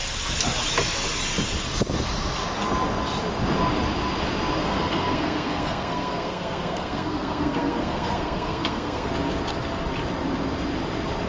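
Steady loud rumble of airport apron noise from parked aircraft and ground vehicles, with a faint steady whine through the middle and a sharp click at the very start.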